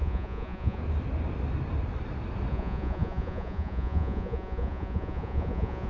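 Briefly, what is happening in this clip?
Train running on the elevated railway overhead.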